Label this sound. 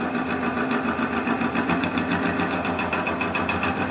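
wood lathe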